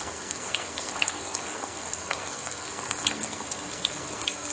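Vegetable Manchurian balls deep-frying in hot oil: a steady sizzle with many small scattered crackles and pops.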